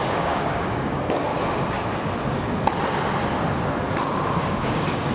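Tennis warm-up rally: a few sharp racket-on-ball hits, roughly a second and a half apart, over a steady hiss of arena background noise.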